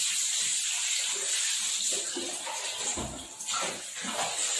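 Water poured from a plastic mug splashing over a wet cocker spaniel's coat and onto the tiled floor, a steady splashing that keeps going, with a low bump a little after three seconds in.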